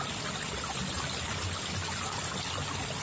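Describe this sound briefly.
Water trickling steadily, an even unbroken rush with no distinct splashes.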